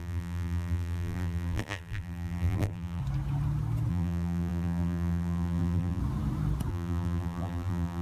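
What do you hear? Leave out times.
Lamborghini Countach's V12 engine running with a deep, steady note, swelling at times.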